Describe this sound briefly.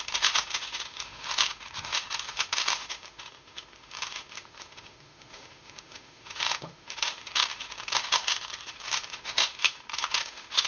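A 4x4x4 puzzle cube being turned fast by hand: rapid plastic clicking and clacking of the layer turns, in bursts with short pauses between them.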